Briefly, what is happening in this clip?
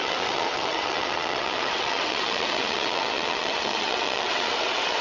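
Freight train of open-top Eaos goods wagons rolling past, a loud, steady noise of wheels running on the rails.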